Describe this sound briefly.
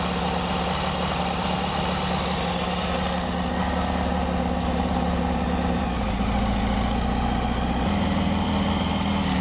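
Freshly overhauled Rotax 912 ULS flat-four aircraft engine running steadily on its first start after a new top end, with no propeller fitted and its air filters off. Its note shifts a few times as the carburettors are adjusted one at a time to synchronise them.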